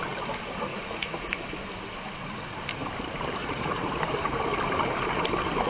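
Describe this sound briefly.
Underwater sound of a scuba diver's regulator breathing.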